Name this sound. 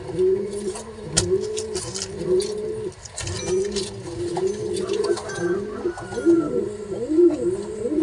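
pigeon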